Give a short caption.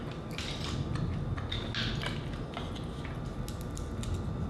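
Close-up chewing of steamed mussels, with scattered light clicks of mussel shells knocking against each other and the plate.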